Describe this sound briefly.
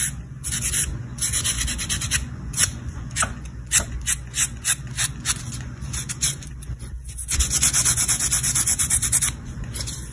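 Hand nail file rubbing back and forth across fingernails in quick strokes, in runs with short pauses between.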